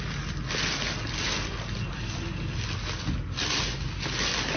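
Soft, intermittent rustling of plastic carrier bags and plastic-wrapped food containers being handled.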